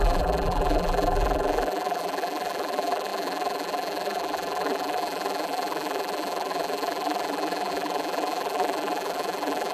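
Steady mechanical whirr and clatter of a running film projector, with a low hum underneath that stops about one and a half seconds in.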